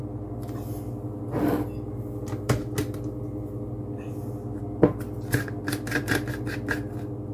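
Scattered clicks and light knocks of plastic blender cups and parts being handled, with a run of quick ticks about five to six seconds in, over a steady low hum.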